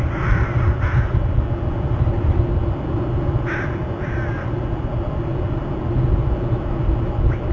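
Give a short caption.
Crows cawing.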